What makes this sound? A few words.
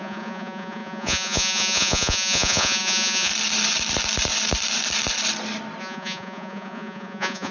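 welder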